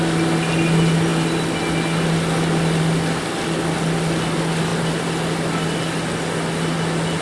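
Motorboat engine running at a steady low hum, over the rush and splash of churned water behind the boat.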